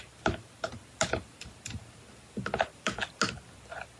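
Small spoon clicking and scraping against a baby's bowl while stirring food, a dozen or so short irregular clicks bunched in little runs.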